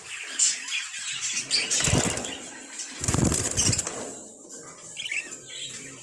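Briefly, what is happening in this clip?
Budgerigars fluttering in a wire cage.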